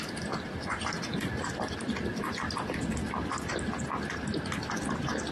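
A kitten lapping water from a bowl: a faint run of quick, small wet clicks.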